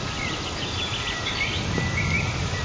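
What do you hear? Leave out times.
Woodland ambience.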